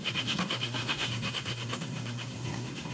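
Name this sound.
colouring on paper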